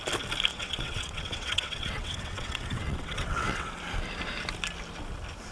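Footsteps on a wooden boardwalk and camera handling noise while walking, with irregular low thumps and soft knocks and a little wind on the microphone.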